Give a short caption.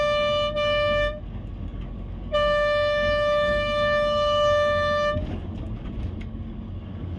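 A bus horn sounds two long, steady blasts.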